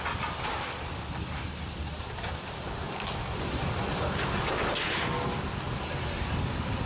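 John Deere excavator's diesel engine running steadily during demolition of a brick building, with several bursts of crashing and scraping rubble, the loudest about five seconds in.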